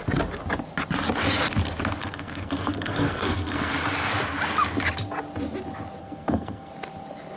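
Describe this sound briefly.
Small objects being handled at close range: a rustling of packaging with many light clicks and taps.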